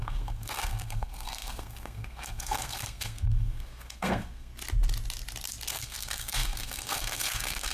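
Hands handling an Upper Deck Black Diamond hockey card box and tearing open the wrapped pack inside: scattered rustling and scraping that turns into dense crinkling and tearing of the wrapper near the end.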